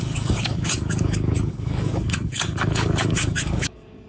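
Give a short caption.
Tabby kitten chewing and sucking on a finger, making fast, irregular wet clicking and smacking mouth sounds over a steady low rumble.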